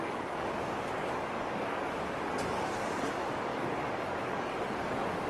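Steady, even wash of street and traffic noise in front of a station, with a few faint high ticks about halfway through; the departing train adds no distinct sound of its own.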